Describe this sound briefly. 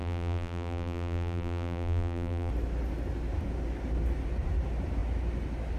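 Steady rumble and rushing noise of a passenger train riding along the rails.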